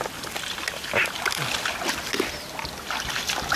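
Handling noise from a bamboo fish trap being hauled out of the water through water hyacinth: scattered knocks and rustles, the sharpest knock about two seconds in.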